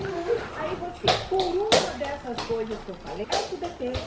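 A toddler babbling wordlessly in a high voice, with a few sharp knocks in between.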